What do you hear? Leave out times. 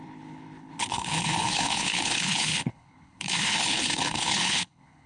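Small DVD-player motor spinning a sandpaper-covered DVD disc, humming steadily.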